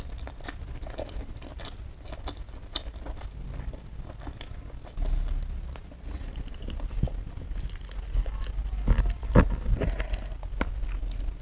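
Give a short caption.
Close-miked chewing and crunching of rice and crispy fried chicken eaten by hand, with steady crackles and clicks.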